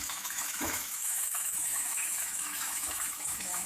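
Thin-sliced beef sizzling in hot oil in a frying pan, a steady hiss, with metal tongs clicking against the pan a couple of times in the first second as the meat is turned.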